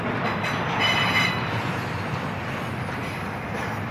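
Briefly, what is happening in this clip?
Union Pacific intermodal freight train rolling past: a steady rumble and rattle of steel wheels and cars on the rail, with short high-pitched wheel squeals breaking in now and then, the flange squeal of wheels taking the curve where the train merges onto the line.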